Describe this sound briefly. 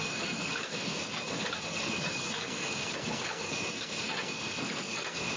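Old Ruston stationary diesel engine running steadily, driving the belt of a wood saw, with a dense, even clatter of rapid knocks.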